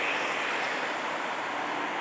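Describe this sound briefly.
Street traffic noise.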